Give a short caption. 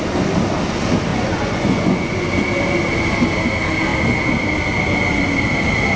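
East Rail Line SP1900 electric multiple-unit train running into a station platform and slowing to a stop, with steady rolling rumble and wheel clatter.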